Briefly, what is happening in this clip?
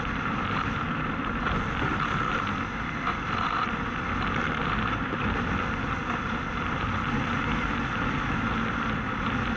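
Onboard sound of an electric 1/10 RC drift car (Yokomo DRB chassis) driving laps: motor, drivetrain and hard tyres sliding on asphalt, rising and falling with the throttle.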